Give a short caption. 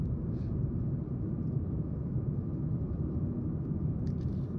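A car driving at speed, heard from inside the cabin: a steady low rumble of road and engine noise.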